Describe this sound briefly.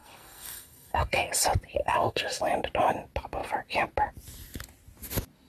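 Hushed whispering.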